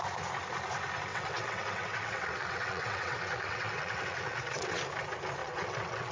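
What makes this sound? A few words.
boat motor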